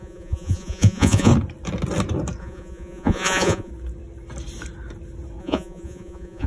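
Rustling and scraping of hands handling a cotton yarn swatch while a yarn end is woven in with a darning needle, in a few short bursts in the first half, with a couple of light clicks later.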